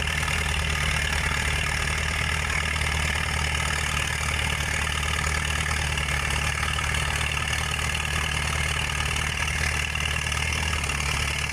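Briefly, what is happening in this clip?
Oliver Hart-Parr 18-27 tractor engine running hard and steady under load as it pulls a weight-transfer sled.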